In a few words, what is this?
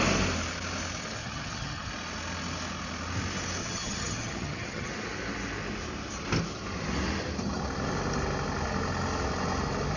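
dump truck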